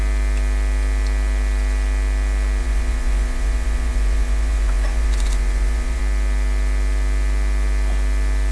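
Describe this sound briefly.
Steady electrical mains hum: a strong low drone with a stack of higher overtones, unchanging throughout. A few faint, short high chirps sound above it now and then.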